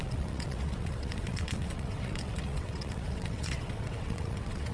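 Small wood fire crackling in a folding steel camp stove as freshly lit tinder and split kindling catch, with sharp irregular pops over a steady low rumble.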